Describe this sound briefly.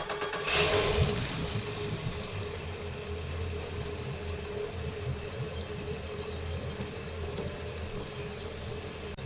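Boat outboard motor being started.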